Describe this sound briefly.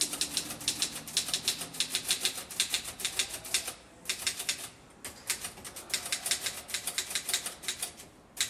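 Typing on a keyboard: fast runs of keystrokes broken by short pauses and scattered single taps.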